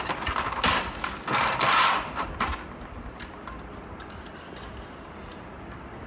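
Plastic LEGO bricks being handled and pressed together: a few loud handling noises in the first two seconds, then scattered light clicks.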